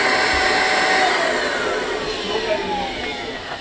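Electric air pump inflating an inflatable deck, its motor running with a steady whine, then winding down from about a second in, its pitch falling as it slows.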